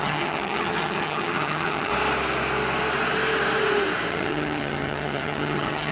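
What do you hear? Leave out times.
Skid-steer loader's diesel engine running steadily while the grapple carries a log.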